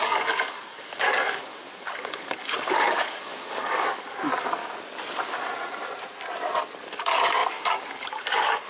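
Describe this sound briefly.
A person's voice in drawn-out, wavering phrases with short pauses between them.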